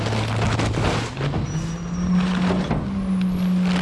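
Rear-loader garbage truck's diesel engine climbs from idle to a higher steady speed about a second in, the speed-up that drives the packer's hydraulics. Paper yard-waste bags rustle and knock as they go into the hopper.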